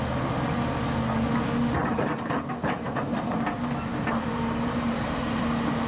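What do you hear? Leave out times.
Heavy diesel construction machinery running steadily, with scattered clanks and knocks from the work.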